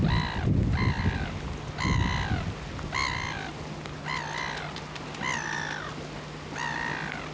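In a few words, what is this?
tern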